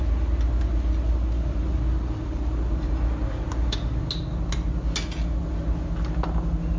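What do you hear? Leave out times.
Irregular sharp metallic clicks and clinks, a dozen or so, as steel drum brake shoes, springs and nuts are handled and set down on a concrete floor, over a steady low hum.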